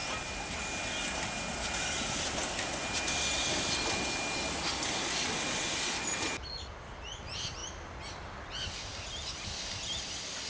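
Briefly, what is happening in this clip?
Steam locomotive.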